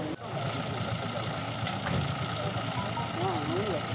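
Vehicle engine idling steadily, with people's voices around it.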